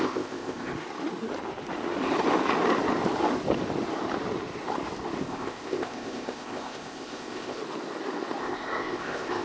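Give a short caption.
Steady rushing noise of riding down a groomed snow slope.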